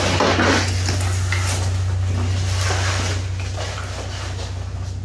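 A Tacticon Elite plate carrier, loaded with plates and with its backpack attached, being lifted and pulled on over the head: a sharp knock about half a second in, then faint rustling of nylon gear, over a steady low hum.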